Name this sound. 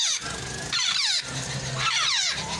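parrot chick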